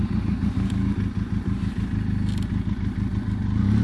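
Benelli TRK 502X motorcycle's parallel-twin engine running at low revs while the bike is moved slowly into a parking spot.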